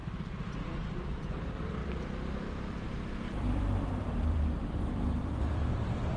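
Street traffic noise, with a city bus engine running close alongside from about halfway through, adding a strong low-pitched hum.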